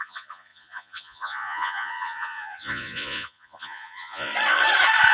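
A rooster crowing twice: a long call about a second in that falls in pitch at its end, and another near the end.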